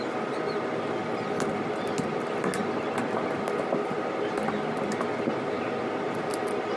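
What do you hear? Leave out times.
Irregular sharp metallic clicks and snaps, a few louder than the rest, as a flathead screwdriver and pliers pry spot-welded nickel strips off 18650 cells in a plastic cell holder. A steady hum runs underneath.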